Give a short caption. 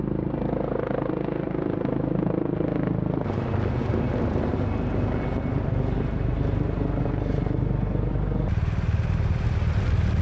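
Steady vehicle engine noise.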